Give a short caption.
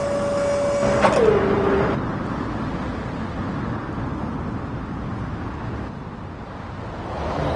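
A car transporter being unloaded: a series of sharp metal clanks and knocks.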